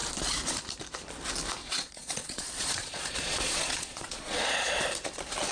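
Cardboard shipping box opened by hand: flaps scraping, rustling and clicking, with a longer scraping rustle about four seconds in as the packing inside is handled.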